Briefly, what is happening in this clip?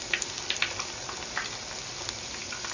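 Cottage cheese balls deep-frying in hot oil in a cast-iron skillet: a steady sizzle thick with small pops and crackles.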